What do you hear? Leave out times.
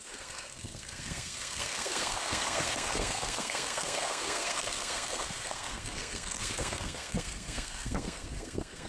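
Mountain bike rattling and clattering over a rough stony track.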